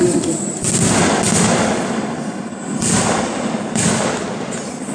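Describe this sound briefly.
Aerial fireworks going off in a series of sharp bangs.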